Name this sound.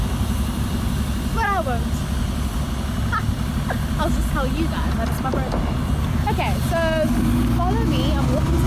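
bus engine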